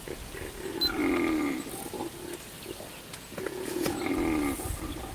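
An animal calling twice, each a low, drawn-out call about a second long that falls in pitch, with a few faint clicks between.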